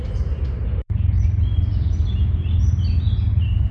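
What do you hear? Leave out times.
Outdoor spring ambience: several songbirds singing and chirping, over a steady low rumble.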